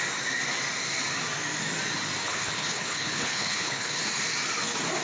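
Electric motors of Losi RC sprint cars whining over a steady hiss, the pitch gliding up and down as the cars run around the track.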